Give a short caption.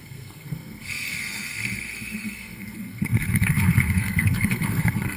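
Scuba diver breathing through a regulator, heard through an underwater camera housing: a short hiss of inhalation.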